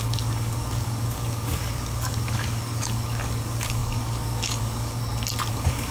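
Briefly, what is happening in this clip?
Close-up chewing and biting of crunchy corn taco shells filled with Salisbury steak and macaroni and cheese: irregular crisp crunches and mouth sounds, over a steady low hum.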